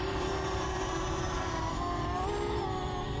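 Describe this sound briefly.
Parrot Anafi quadcopter's propellers whining steadily in flight.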